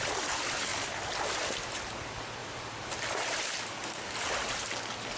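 Nylon backpack and waders rustling in a few short swells as the pack is swung onto the back and the wearer climbs through brush. Under them runs the steady rush of a trout stream.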